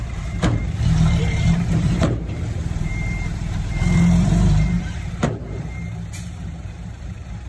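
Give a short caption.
Heavy diesel earthmoving machine running, with a backup alarm beeping in a steady run, the warning that a machine is reversing.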